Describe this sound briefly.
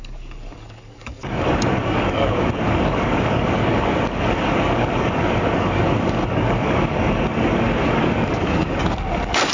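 Dashcam audio.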